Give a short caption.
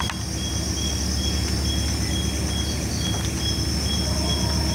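Night insect chorus: crickets trilling steadily high up.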